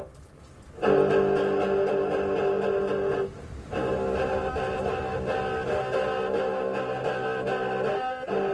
Soundscapes > Nature
bovisand beach, Plymouth
capturing the waves and the rain at Bovisand beach in Plymouth
rain, sea, waves, beach, field-recording, water